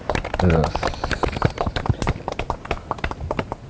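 A small group of people clapping their hands: dense, irregular sharp claps, several a second, with a few voices mixed in.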